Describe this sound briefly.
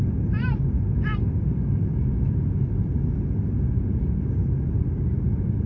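Cabin noise of a Boeing 737 MAX 8 on approach, heard from a window seat: a loud, steady low rumble of the CFM LEAP-1B engines and airflow. Over it, a few faint voices rise and fall now and then.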